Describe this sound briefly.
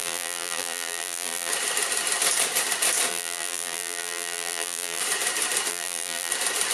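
Madas Model 20LZVG electromechanical calculator being worked.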